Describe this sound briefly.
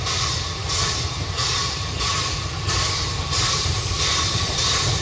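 Narrow-gauge steam tank locomotive working under steam.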